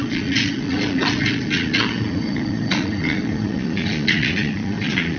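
Two cats eating dry kibble from a plastic bowl: faint, irregular crunching and clicking as they chew and nose the bowl, over a steady low hum.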